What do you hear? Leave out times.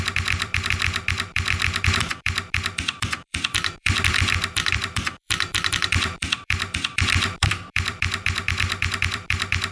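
Typing on a computer keyboard: rapid runs of keystrokes with brief pauses between them.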